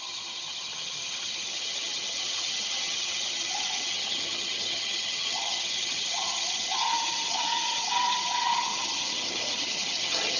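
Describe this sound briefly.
Dense, steady chorus of summer cicadas, a loud even hiss with a fine pulsing texture.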